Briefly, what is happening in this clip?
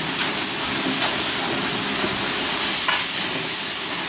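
Stir-frying in a steel wok: fish pieces and vegetables sizzle steadily while a metal ladle scrapes and clanks against the pan.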